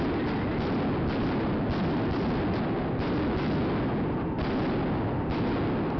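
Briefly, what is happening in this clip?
Many fireworks going off at once: rockets and aerial shells bursting overhead, their bangs and crackles running together into a steady, loud din with no break.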